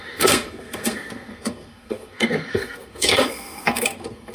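Irregular small clicks and light knocks from hands lining up 3D-printed PETG flashlight mounts on a seat rail and snugging their machine screws and nuts. The sharpest knock comes about half a second in, with a small cluster a little past the three-second mark.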